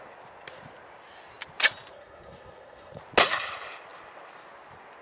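Two shotgun shots at clay targets, about a second and a half apart. The second has a longer echoing tail.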